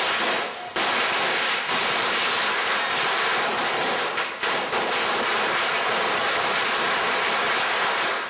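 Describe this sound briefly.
A string of firecrackers going off.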